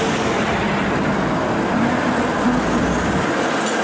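PCC streetcar rolling past close by: a steady rumble of steel wheels on the rails, with a deeper rumble about three seconds in that then falls away.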